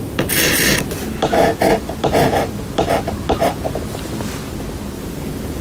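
Pencil writing on a dark surface: a run of short, quick scratching strokes with brief pauses between them, stopping about three and a half seconds in.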